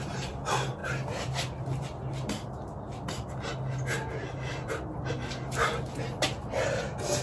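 A person breathing hard and gasping while exercising, with short scuffs and thumps of movement, over a steady low hum.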